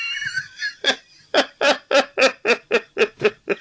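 A man laughing hard: a run of about a dozen short bursts of laughter, starting about a second in and coming faster, about four a second, toward the end.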